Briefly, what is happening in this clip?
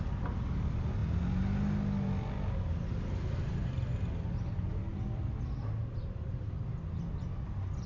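Street traffic: vehicle engines running and passing by, a steady rumble that swells and fades.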